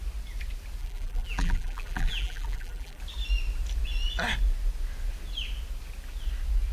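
A kayak paddled through still water: a few sharp knocks and splashes from the paddle strokes over a steady low rumble. Birds chirp briefly several times in between.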